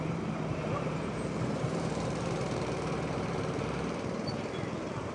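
The Silver Speed miniature diesel locomotive's engine running with a steady, rough rumble as the train approaches. Near the very end its horn begins to sound.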